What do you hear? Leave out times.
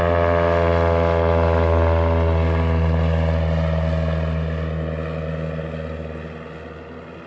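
Float plane's propeller engine droning as it flies past.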